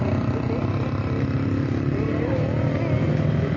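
Small motorcycle engines running as they ride past close by.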